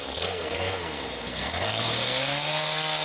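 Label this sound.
chainsaw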